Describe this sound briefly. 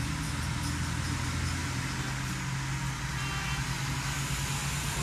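Road traffic: car engines running with a steady low hum as cars drive past along the street.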